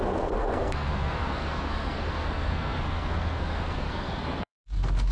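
Steady road and tyre noise of a 2008 Volvo XC90 being driven, heard from inside the car as an even hiss over a low hum. It breaks off for a moment near the end.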